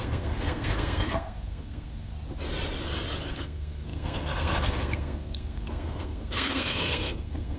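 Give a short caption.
A woman's audible breathing during a slow strength-yoga movement: several soft inhales and exhales in rhythm with the motion.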